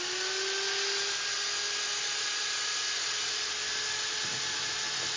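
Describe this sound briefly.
Cordless drill driving a Wolfcraft drill-powered transfer pump, pumping diesel through to clear the pump.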